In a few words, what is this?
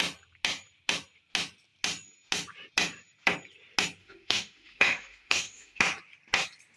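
hammer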